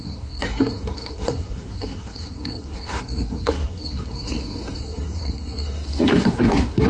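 Rubber fuel hose being pushed and twisted onto a brass barbed fitting on a generator's side panel: small clicks and rubbing, getting louder and busier from about five and a half seconds in. A faint high chirp repeats about three times a second behind it.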